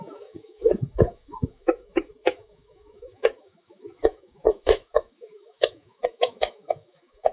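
Chalk tapping and scraping on a chalkboard as equations are written: a faint, irregular run of short clicks, several a second. A low thump comes right at the start.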